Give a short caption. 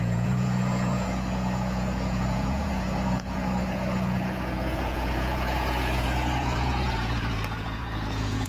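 Heavy Mitsubishi Fuso truck diesel engine working hard with a loaded palm-fruit truck stuck in deep mud on a climb.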